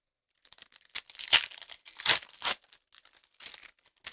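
Foil wrapper of a Pokémon TCG Brilliant Stars booster pack being torn open and crinkled: a run of short, irregular rustling tears, loudest about one and a half and two and a half seconds in.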